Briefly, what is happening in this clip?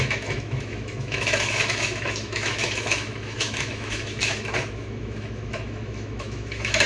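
Rapid clicking and rustling of hard plastic being handled, in irregular clusters, over a steady low hum. This fits an action figure and its packaging being worked by hand.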